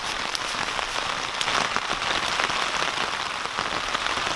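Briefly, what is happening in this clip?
Steady rain with wind, hissing on a camp tarp and tent.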